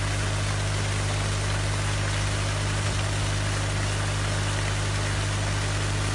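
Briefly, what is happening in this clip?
Well-drilling rig's engine running steadily, with water gushing from a discharge hose and splashing onto the ground as a newly drilled water well is pumped out.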